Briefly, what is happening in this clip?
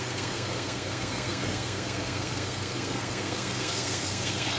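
Chicken masala sizzling in an aluminium pot.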